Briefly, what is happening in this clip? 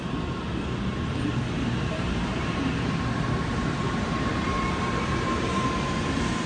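N700 series Shinkansen train pulling away from a station platform and gathering speed.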